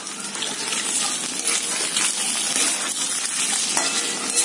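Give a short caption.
Paneer cubes sizzling as they shallow-fry in hot oil in a metal kadhai, with a metal spoon clinking and scraping against the pan as the pieces are turned.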